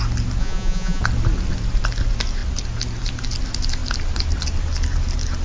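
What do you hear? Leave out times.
A pet chewing and crunching food, with many quick irregular crunches over a low steady hum.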